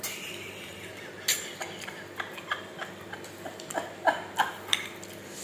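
Scattered light clicks and taps in a quiet room, with a woman's short bursts of laughter about four seconds in.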